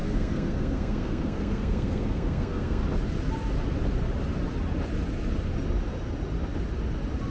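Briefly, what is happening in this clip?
Steady city street traffic noise, a low rumble of vehicles on a busy road, with a few faint short beeps.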